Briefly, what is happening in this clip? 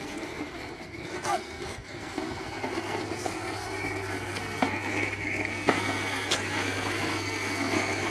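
Toy remote-control tank's small electric drive motors and plastic gearbox whirring steadily as it drives, with a few sharp clicks.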